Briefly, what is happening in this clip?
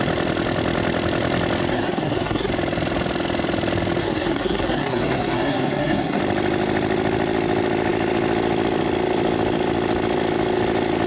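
Vintage Scott two-stroke twin motorcycle running steadily on the road under way.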